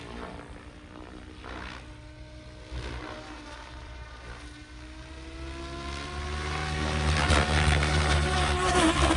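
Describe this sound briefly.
SAB Goblin 700 electric RC helicopter flying aerobatics.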